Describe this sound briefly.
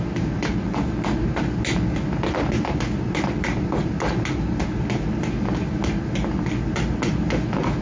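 A fork mashing a ripe banana in a plastic mixing bowl: irregular clicks and taps of the fork against the bowl, over a steady low hum.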